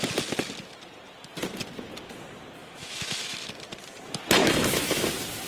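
Rapid crackling pops of stadium pyrotechnics firing, then a sudden loud burst just before four and a half seconds in that fades away.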